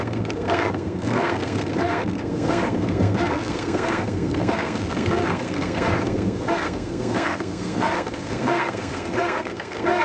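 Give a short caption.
Car driving slowly through heavy rain, heard from inside the cabin: a steady low engine hum under the noise of rain on the car.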